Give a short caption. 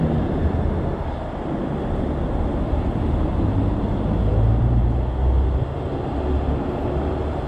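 Continuous road and traffic noise heard from a moving bicycle, with wind rumbling on the microphone.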